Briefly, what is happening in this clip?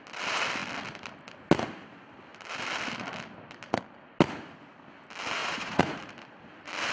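A 50mm 19-shot firework cake (Fantazia MFS-501) firing.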